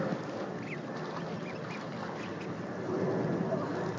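Four-week-old mallard ducklings peeping: short, high rising chirps, several half a second in places, over a steady background hiss.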